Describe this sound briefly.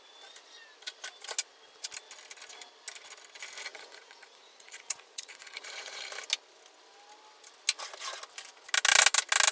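Hand-tool work on a bench vise as it is unbolted: scattered clinks and knocks.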